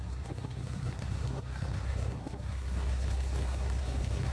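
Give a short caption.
Cessna 172P's Lycoming four-cylinder engine idling on the ground before taxi, heard inside the cabin.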